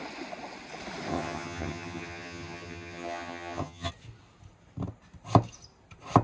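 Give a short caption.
Small waves washing onto a sandy shore, a steady rush.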